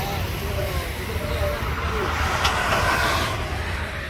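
Steady low outdoor rumble with faint voices talking in the background; about two and a half seconds in the noise swells briefly, with a short click.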